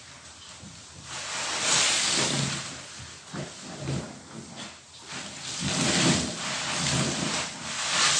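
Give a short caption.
Large foam sponges squeezed and wrung by hand in a tub of thick dish-soap suds.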